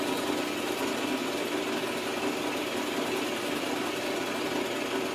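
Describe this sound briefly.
Drill press boring into a wooden block, the motor and bit running steadily as it cuts.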